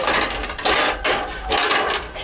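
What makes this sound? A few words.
ladder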